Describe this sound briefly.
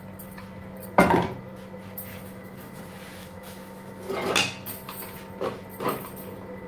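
Kitchen clatter: metal utensils and dishes knocked and set down in a handful of separate clinks.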